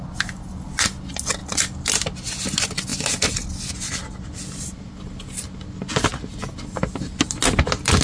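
Plastic protective film being picked at and peeled off a Xiaomi 13T Pro smartphone: scattered small crackles and ticks, then a longer, louder crackling peel about seven and a half seconds in.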